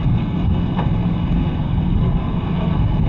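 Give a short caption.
Boat engine idling steadily.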